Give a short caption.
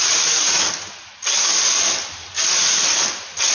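Chunky-gauge knitting machine carriage being pushed back and forth across the needle bed, knitting straight rows.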